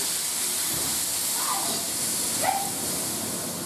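Water poured into a hot kadai of fried, spiced elephant foot yam and potato cubes, hissing and sizzling steadily as it hits the hot pan.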